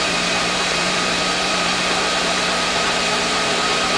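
CTC Duplicator 4 3D printer running while its extruder feeds filament out of the hot nozzle during loading: a steady mechanical hum with a few faint constant whining tones.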